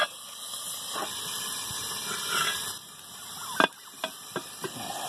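Sausage frying in a cast iron skillet over an open wood fire, with a few sharp knocks and cracks: the loudest come just after the start and about three and a half seconds in.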